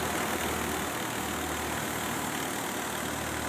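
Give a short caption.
A tractor-driven wheat thresher running steadily: the tractor's engine drones under a continuous mechanical din.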